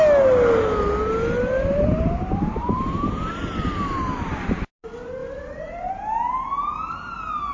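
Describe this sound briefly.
Ambulance sirens on the wail setting.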